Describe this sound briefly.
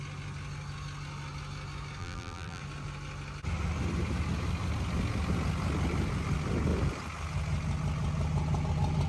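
Pickup race truck's engine idling.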